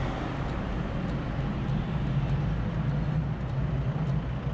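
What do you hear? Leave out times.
City street traffic at a road and tram junction: cars, trams and an articulated diesel city bus passing.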